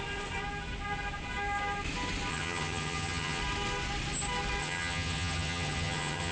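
Car horns honking in repeated blasts over the low rumble of vehicle engines.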